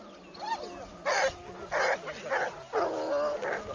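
A pack of hare hounds giving tongue while working a hare's scent: a string of short baying cries, several hounds at once, the pitch of each cry bending up and down, about one every half second.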